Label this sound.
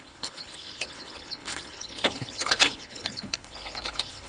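hand tools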